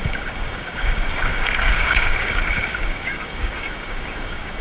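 Water sloshing and splashing around a camera strapped to a swimming dog, with a low rumble, and a single sharp knock about two seconds in.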